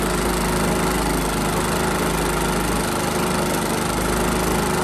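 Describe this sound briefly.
Predator 3500 inverter generator's single-cylinder OHV engine running steadily.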